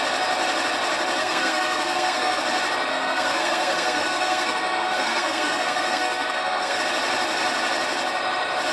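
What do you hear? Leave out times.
Metal lathe running with a boring bar cutting the bore of a cast-iron piston-ring blank: a steady motor whine with a continuous scraping from the cut.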